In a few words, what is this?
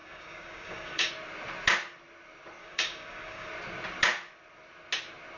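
gas stove igniter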